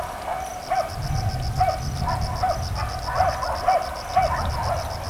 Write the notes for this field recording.
In the valley area, Bird call, Dog barking, traffic sound, Zoom H2n MS+XY